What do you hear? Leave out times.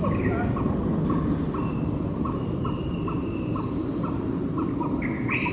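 Birds calling in the background: runs of quick notes and a few drawn-out whistles, with short higher curving notes now and then, over a steady low rumble.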